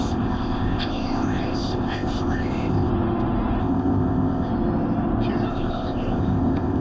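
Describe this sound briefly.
Steady road and engine noise heard from inside a car cruising on a freeway at about 70–75 mph, a constant drone with no sharp changes.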